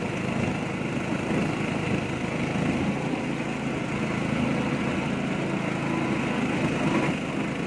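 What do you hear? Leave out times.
A small boat's engine running steadily at an even pitch as the boat travels through the water.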